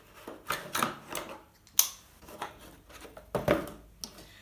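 An LED tube with its cable and power unit being handled and lifted out of a cardboard box: scattered rustles and light knocks, with one sharp click about two seconds in and a few more knocks a little later.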